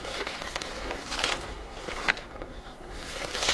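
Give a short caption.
Paper rustling and crinkling in irregular bursts: a letter being handled and unfolded.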